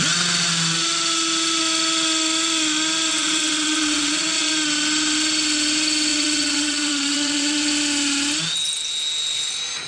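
Milwaukee M12 FPD brushless hammer drill in hammer mode, boring an 8 mm hole into a concrete block. It starts about half a second in and runs steadily under load for about eight seconds. Near the end its sound turns thinner and higher, and then it stops.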